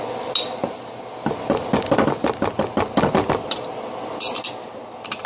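Metal spoon striking ice frozen solid in a metal cup: a fast run of sharp knocks for about two seconds, then a few scattered taps.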